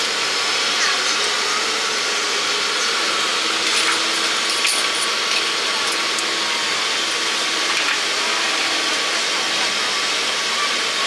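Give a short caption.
Steady loud roar of a street-food stall's cooking equipment, with faint voices underneath and a few light clicks of utensils.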